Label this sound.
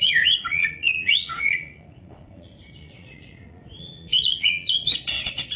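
magpie-robin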